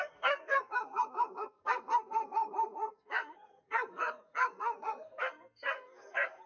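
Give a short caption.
A dog barking again and again in short, high, excited calls, many drawn out into a wavering whine.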